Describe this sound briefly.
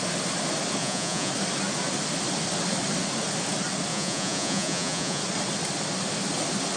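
Fast river water rushing through rapids: a steady, unbroken whitewater rush.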